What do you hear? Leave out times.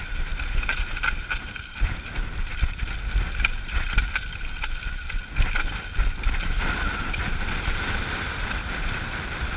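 Mountain bike rolling fast down a rocky, stony trail: tyres rumbling over loose rock, with frequent sharp knocks and rattles from the bike over the bumps.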